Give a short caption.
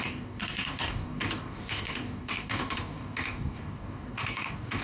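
Typing on a vintage mechanical keyboard with Cherry MX Black linear, non-clicky switches: irregular key presses, some in quick runs.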